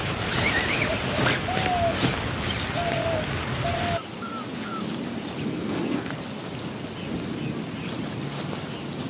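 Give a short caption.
Jungle ambience.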